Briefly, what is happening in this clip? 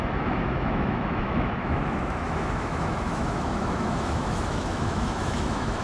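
Steady, loud rush of water gushing out of water-slide run-outs and splashing into a pool.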